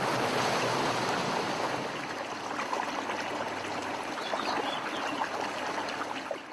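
Mountain torrent rushing over boulders, a steady rush of water that cuts off a little after six and a half seconds in.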